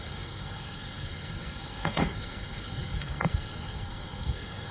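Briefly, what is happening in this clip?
Glassware and dishes clinking as they are handled and set down: a few separate knocks.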